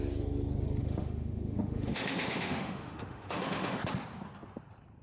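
Truck-mounted heavy machine gun firing in rapid automatic bursts: a long burst for about two seconds, then two short, louder bursts about a second and a half apart, dying away near the end.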